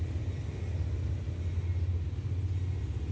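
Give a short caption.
GE GEA-class diesel locomotive 4547 running as it hauls a passenger express past at low speed, a steady low rumble that grows louder as it draws close. Its bell rings faintly over the engine.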